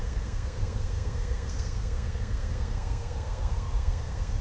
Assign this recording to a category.
Soundscapes > Nature